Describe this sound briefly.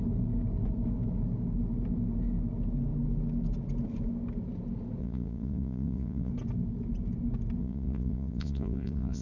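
Steady engine and road rumble inside a car cabin while driving at speed.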